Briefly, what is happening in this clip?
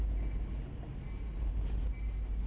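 Diesel passenger train arriving slowly behind an F40FH locomotive, with its engine rumbling and its bell ringing in steady strokes.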